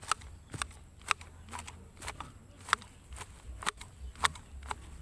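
Hand shears snipping through grass, a crisp click with each cut, about two cuts a second in a steady rhythm.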